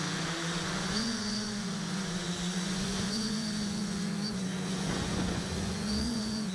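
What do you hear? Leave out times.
650-class multirotor drone's motors and propellers droning as heard from its own onboard camera, a steady buzzing hum whose pitch wavers up and down with the throttle.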